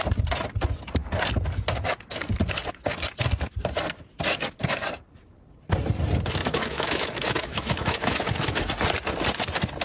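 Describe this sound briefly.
Plastic snack packets crinkling and rustling as they are handled and packed into storage boxes and drawers, with irregular small clicks and knocks of the plastic bins.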